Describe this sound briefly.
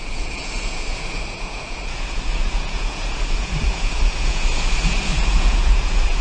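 Whitewater rapids rushing and churning around a stand-up paddleboard, a steady roar of water with a heavy low rumble of wind and water buffeting on the microphone.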